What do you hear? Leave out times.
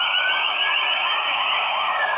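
Police van sirens.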